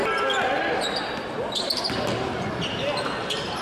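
A basketball bouncing on a hardwood gym floor, a few sharp bounces with the strongest about two seconds in, under indistinct voices of players and spectators in a large echoing gym.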